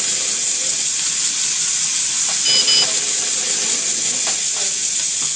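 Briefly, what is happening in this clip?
Motorised LEGO Mindstorms loom running through its weaving cycle.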